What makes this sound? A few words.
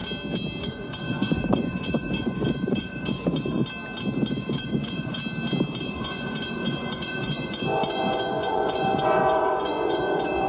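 train horn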